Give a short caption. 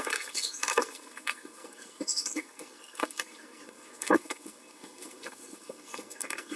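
Hands fitting the parts of an aftermarket cold air intake into a car's engine bay: scattered clicks, knocks and scrapes of plastic and metal.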